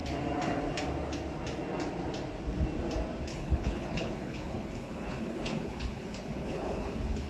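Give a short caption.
Steady, distant rumble of a jet airliner's engines as it passes high overhead.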